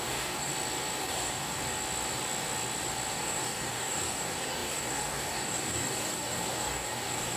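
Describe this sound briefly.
Cutter grinder running steadily, its wheel grinding a semi-fired alumina bisque ceramic rod on a final sizing pass: an even whine over a constant hiss.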